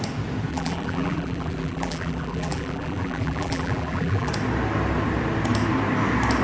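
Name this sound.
computer mouse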